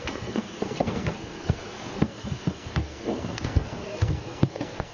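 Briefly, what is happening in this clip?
Young coconuts being packed into cardboard cartons: irregular knocks and thuds as the fruit is set down in the boxes and the cardboard shifts, over a steady hiss.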